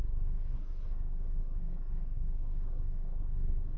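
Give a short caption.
Steady low rumble of a Volkswagen car, heard from inside the cabin, idling and creeping slowly backward in reverse while the Park Pilot system steers it into a parallel-parking spot.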